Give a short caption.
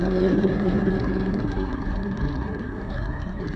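Mitsubishi Lancer Evo X turbocharged four-cylinder through a 3-inch Scorpion turbo-back exhaust with the catalyst removed, heard at the rear bumper under way.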